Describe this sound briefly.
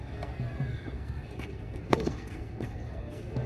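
A tennis ball struck by a racket on a serve.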